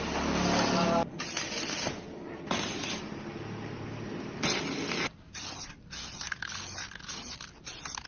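Aerosol spray-paint can hissing in a series of short bursts as black paint is sprayed onto a steel engine-mount bracket. The bursts get shorter and closer together towards the end.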